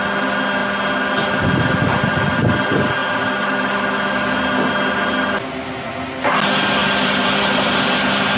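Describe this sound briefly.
Small metal lathe running, its cutter machining teeth into a steel pipe wrench jaw.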